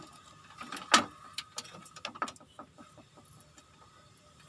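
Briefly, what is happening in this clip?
Plastic wiring connectors of a power-window relay being handled and pushed together: rustling and small clicks.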